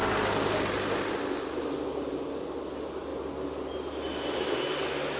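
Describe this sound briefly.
Street traffic: a steady low engine hum.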